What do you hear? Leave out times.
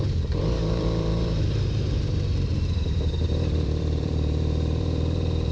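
Triumph motorcycle engine running under way.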